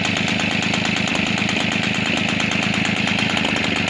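Peugeot 103 moped's 50 cc two-stroke single-cylinder engine idling steadily on its new top end (new piston and cylinder) for a first run-in at idle. It runs noisier than normal because the exhaust leaks a little.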